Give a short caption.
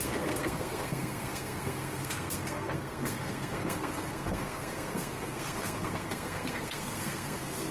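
Street noise.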